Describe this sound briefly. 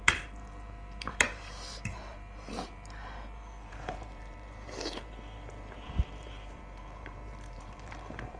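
Metal fork and spoon clinking and scraping against plates.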